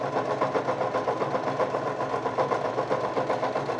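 Domestic sewing machine running steadily as it sews a triple straight stitch on knit fabric, the needle moving back and forth, with a fast, even rhythm of needle strokes.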